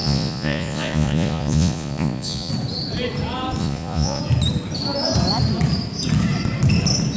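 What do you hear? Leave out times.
Indoor basketball game: a ball bouncing on a wooden court, with players' footfalls and indistinct calls in a large gym.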